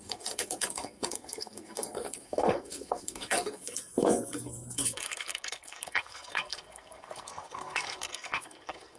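Irregular clicks, taps and scrapes of a screwdriver and other hand tools against the metal housing of a small electric motor being taken apart, with a sharper knock about halfway through.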